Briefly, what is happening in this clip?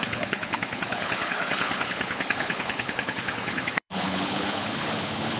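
Stand-up jet ski engine running at speed, with rushing spray and wind noise.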